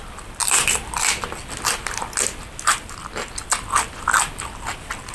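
Raw cabbage leaves being bitten and chewed close to the microphone: a string of irregular crisp crunches.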